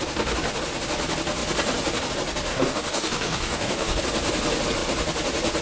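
Two rubber balloons rubbed fast on a man's hair, a rapid, even run of rasping squeaks as they build up a static charge, with one sharper click about two and a half seconds in.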